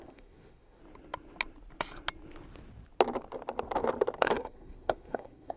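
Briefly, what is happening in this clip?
Shotgun shells being pushed into the tube magazine of an Emperor Arms Mogul Ultra semi-auto 12-gauge, with gloved handling noise: scattered clicks and rattles.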